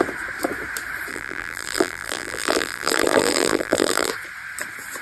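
Tumbler-spinner parts being handled and fitted together: faint scattered clicks, then a louder bout of knocking and rubbing a little past halfway.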